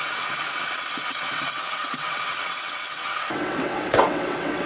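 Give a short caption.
Metal lathe turning a steel rod, running steadily with a low hum.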